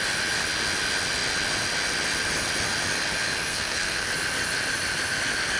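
Angle grinder with a thin disc running steadily with a high whine, grinding into the root of a Monel 400 pipe joint to open up a root gap too tight for the filler wire.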